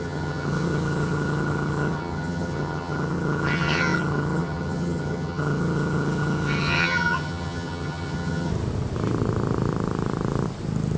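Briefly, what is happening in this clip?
Domestic cat purring steadily, the purr swelling and easing with each breath.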